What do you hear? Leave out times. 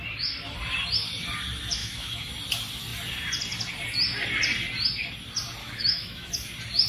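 Outdoor ambience.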